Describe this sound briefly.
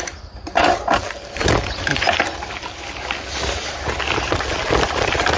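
Bicycle rattling and knocking as it is ridden over a rough dirt track, with irregular sharp knocks over a steady low rumble.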